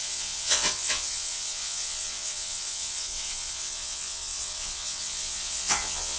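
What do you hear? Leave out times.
Oil and masala sizzling in an aluminium kadai.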